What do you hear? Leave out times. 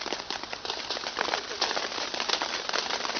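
Ground fountain firework spraying sparks: a steady hiss thick with fine crackling.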